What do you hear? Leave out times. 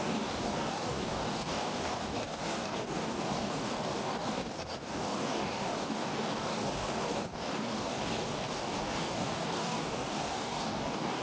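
Hurricane-force wind and driving rain: a loud, steady rush with heavy wind buffeting on the microphone, broken by a few brief dips.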